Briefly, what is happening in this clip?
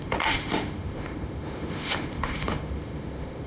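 Tarot cards being handled on a table: irregular soft snaps and taps of the cards being shuffled and laid down.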